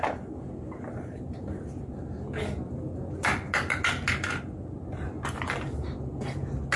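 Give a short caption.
Irregular sharp taps and knocks in small clusters as a child handles stuffed toys and his hands and toys bump against a hard tile floor.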